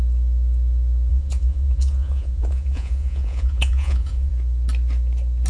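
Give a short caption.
Steady low electrical hum, with scattered small clicks and crunches of someone eating: chewing and handling food with chopsticks.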